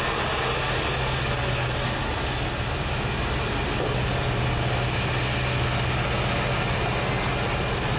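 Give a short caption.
Hitachi EX3600 mining excavator's diesel engine running steadily as the machine digs and swings, a deep continuous engine hum.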